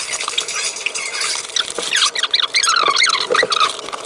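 Paper and plastic packaging rustling and crinkling as items are handled and packed into kraft bubble mailers, with a run of short high squeaks in the middle.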